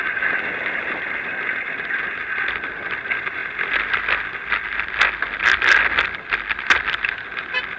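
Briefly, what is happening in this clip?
Riding noise from a bicycle on the move, heard through an action camera's microphone.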